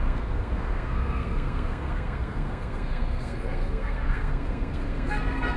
Huangpu District, Shanghai - Sitting on the roadside
Sitting on the roadside, outside of the coffee shop, The Bund (Wai Tan), The pedestrian, Traffic Sound, Binaural recording, Zoom H6+ Soundman OKM II